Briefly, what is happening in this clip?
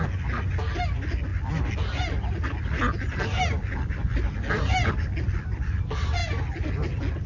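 A flock of Canada geese honking, with many short calls repeating and overlapping, some louder honks standing out. A steady low rumble sits underneath.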